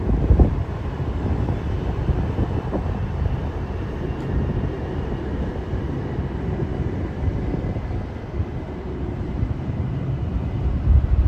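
Trenitalia Rock double-deck electric train pulling away along the platform: a steady low rumble of its running gear with a faint high whine, and a thump about half a second in.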